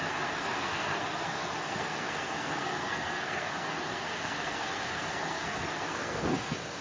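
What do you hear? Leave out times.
Inland cargo barge's diesel engine running steadily as the vessel passes close and draws away, slowly fading.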